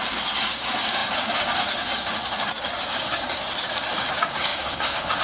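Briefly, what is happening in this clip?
Shantui SD16 crawler bulldozer working, its steel tracks squealing with a high whine that comes and goes over a steady clanking rattle.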